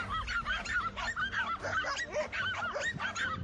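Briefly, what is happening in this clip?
Several dogs barking continuously and over one another while they bait a monitor lizard.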